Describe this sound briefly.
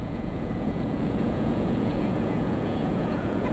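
Airbus A320 engines and runway rumble heard from inside the cabin during the landing roll.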